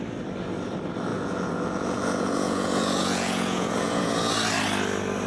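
Yamaha WR250R dual-sport motorcycles riding by on a sealed road, their single-cylinder four-stroke engines running at steady throttle. The engine note wavers and a rush of road and wind noise swells about three and a half to four and a half seconds in.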